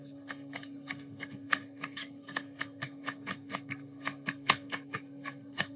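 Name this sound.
cutting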